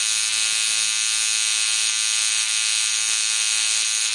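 AC TIG welding arc on aluminum buzzing steadily, an even electric buzz with a harsh high edge and no change in pitch.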